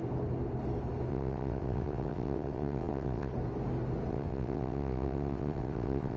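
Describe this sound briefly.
ATR 72-500 turboprop engines and propellers heard from inside the cabin: a loud, steady drone with a constant low hum, as the airliner rolls on the ground after landing.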